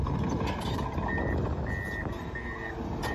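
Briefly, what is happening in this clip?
Komatsu D61PX-24 bulldozer's six-cylinder diesel engine running under load as the crawler works broken concrete and brick rubble.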